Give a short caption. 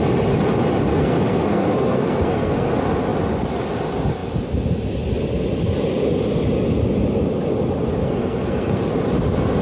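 Small sea waves breaking and washing up a sandy shore.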